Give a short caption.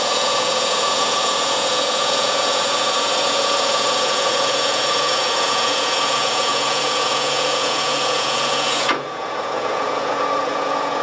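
Diamond Tech Precision 2000 diamond-blade band saw running steadily in a wet cut, with a hum and a whine.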